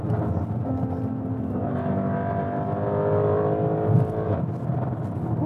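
The Lamborghini Urus's twin-turbo 4.0-litre V8, fitted with aftermarket downpipes, is heard from inside the cabin while driving at speed. Its engine note drones steadily over road rumble and rises slowly in pitch through the middle, as the car pulls harder.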